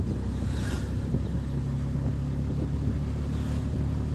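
Engine and road noise heard from inside a moving vehicle: a steady low engine drone that firms up slightly about one and a half seconds in, with other traffic hissing past about a second in and again near the end.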